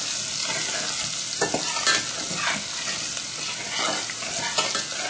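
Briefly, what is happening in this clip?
Onion and garlic sizzling in hot oil in a stainless steel saucepan, with a metal spoon scraping and clicking against the pan as it is stirred.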